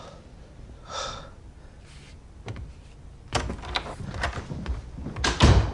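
Two short breaths, then a run of knocks and clicks from about three and a half seconds in, ending in a heavy thud about five and a half seconds in.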